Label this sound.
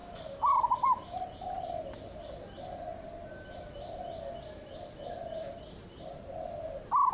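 zebra dove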